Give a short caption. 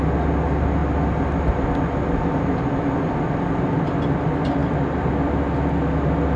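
Steady drone of a jet airliner's cabin in flight: engine hum and rushing air at a constant level, with a few steady low tones.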